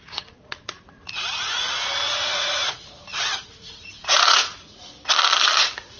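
Xtra Power two-speed cordless drill's motor spinning up with a rising whine and running steadily for under two seconds. Then it gives three short bursts, the last two loudest, while the keyless chuck is gripped by hand to tighten it onto a drill bit.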